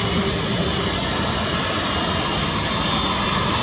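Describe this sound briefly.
Jet engines of a China Airlines Airbus A330 taxiing slowly toward the listener: a steady high whine over the engine noise, growing gradually louder.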